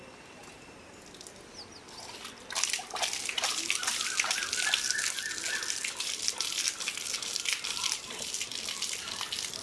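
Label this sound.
water splashing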